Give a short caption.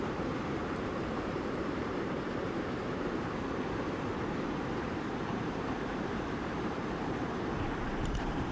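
River water rushing steadily over a shallow, rocky riffle.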